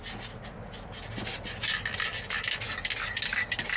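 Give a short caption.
Aerosol spray-paint can (paint with primer) spraying in many short hissing bursts, with scraping and rubbing from the cardboard held around the shifter as a mask.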